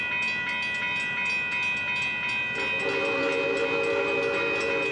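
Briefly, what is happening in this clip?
Santa Fe 3751's steam chime whistle blowing four blasts.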